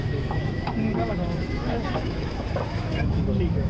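Busy street-market ambience: background voices and traffic hum, with a few short sharp knocks from the food stall's steel utensils.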